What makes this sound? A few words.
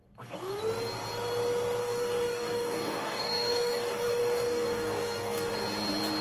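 vacuum cleaner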